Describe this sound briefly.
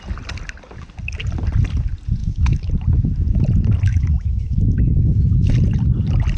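Paddle strokes splashing and dripping in river water from a paddled inflatable kayak, over a heavy, gusty rumble of wind on the microphone.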